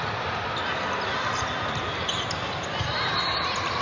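Volleyball rally in a large sports hall: a few sharp smacks of the ball being played, over the echoing chatter of players and spectators.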